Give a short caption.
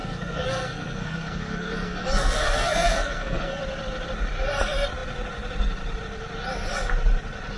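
Sur-Ron electric dirt bike running along a bumpy dirt trail: its motor whines, the pitch rising and falling as the rider speeds up and slows down, over repeated low knocks from the trail bumps.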